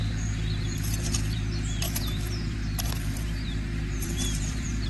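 Steel hoe chopping and scraping into loose soil in a few short knocks, with small birds chirping now and then over a steady low hum.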